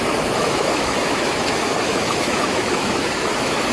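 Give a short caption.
Flowing river water rushing steadily, an even, unbroken noise with no pauses.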